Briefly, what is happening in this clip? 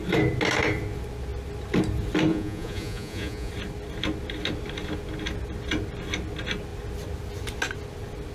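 Scattered metallic clicks, knocks and clinks of hand tools and fittings being handled at a gas water heater's Honeywell gas control valve as the gas is shut off.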